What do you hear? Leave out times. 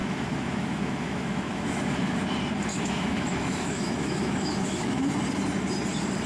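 Diesel engines of heavy construction machinery, a crane and a tracked excavator, running steadily with a continuous low drone.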